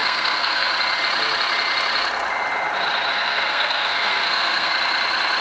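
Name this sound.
model truck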